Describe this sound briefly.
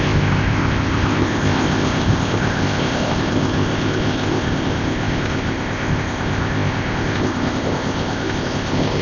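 Homemade leaf blower driven by a Briggs & Stratton 5 hp single-cylinder engine, running steadily at a constant speed under the load of the blower fan.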